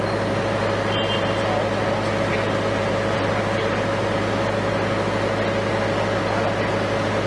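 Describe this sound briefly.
Liebherr LTM 1750-9.1 mobile crane's diesel engine running steadily at a constant speed, with a steady whine over the deep engine hum.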